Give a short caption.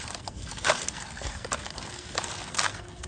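Gritty sand chunks crumbled by hand.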